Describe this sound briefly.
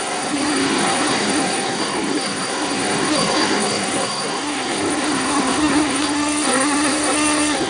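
Hoover upright vacuum cleaner running steadily over a shag rug.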